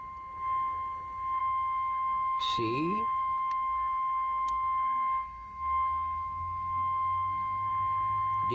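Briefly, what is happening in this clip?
Steady test tone from the Zenith 7S529 radio's speaker, with a low hum under it: the modulated 455 kc signal-generator signal used for IF alignment, here being peaked stage by stage.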